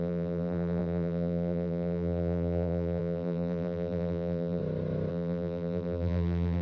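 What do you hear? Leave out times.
Yamaha MT-07's parallel-twin engine running at a steady pace under way.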